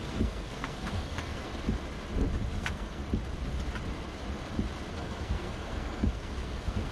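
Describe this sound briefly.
Heavy rain drumming on a car's roof and windshield, heard from inside the cabin, with the windshield wipers sweeping and a low rumble from the car underneath.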